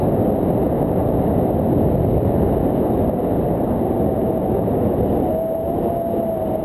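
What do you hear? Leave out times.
Wind rushing over the microphone of an action camera carried through the air on a tandem paraglider, a loud, steady rumble without breaks.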